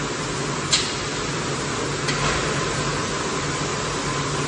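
Steady hum and whir of packaging-plant machinery, with a low drone, and two faint clicks about a half and two seconds in.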